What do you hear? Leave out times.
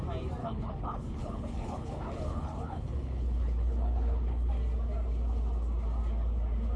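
Alexander Dennis Enviro500 MMC double-decker bus's Cummins ISL 8.9-litre diesel engine running as the bus drives, heard from inside the cabin: a deep rumble that swells louder and eases back several times.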